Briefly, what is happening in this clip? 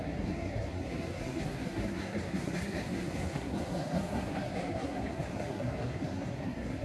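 Autorack freight cars of a long freight train rolling steadily past, steel wheels running on the rails in a continuous even rumble.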